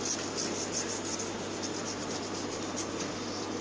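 Wax crayon scribbling on a paper plate: quick, even back-and-forth scratching strokes of the crayon over the paper.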